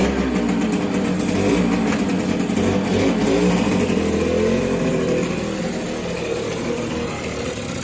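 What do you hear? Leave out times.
Yamaha DT80MX's small two-stroke single-cylinder engine running continuously, its revs rising and falling as the bike is ridden slowly. The bike is newly back on the road after many years laid up.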